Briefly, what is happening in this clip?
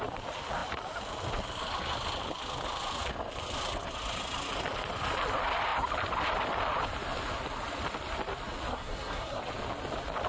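Wind buffeting the microphone.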